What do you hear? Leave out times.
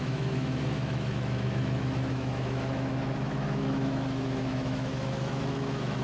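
Gravely zero-turn riding mower's engine running steadily under load as it mows thick lawn grass.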